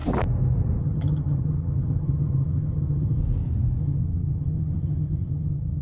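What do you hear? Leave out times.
A car's engine and tyre noise heard from inside the cabin while driving.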